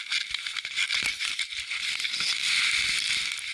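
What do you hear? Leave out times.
Continuous irregular rattling and clicking from a camera and its mount worn on a dog, jostled as the dog moves about.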